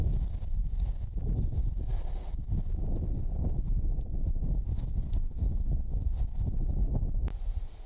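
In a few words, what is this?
crossbow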